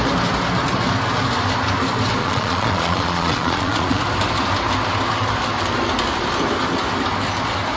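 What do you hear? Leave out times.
HO scale model trains running on their track: a steady rolling rattle of small wheels on rails with a low electric motor hum underneath.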